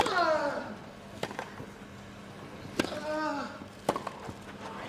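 Tennis rally on a grass court: four racket strikes on the ball about every one to one and a half seconds, the near player giving a short grunt falling in pitch with two of his shots. Crowd applause starts to swell right at the end as the point finishes.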